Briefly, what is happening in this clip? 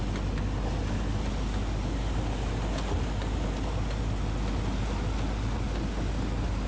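Toyota Hilux LN106's diesel engine running steadily under load as it tows a car through shallow river water, with water splashing and wind on the microphone.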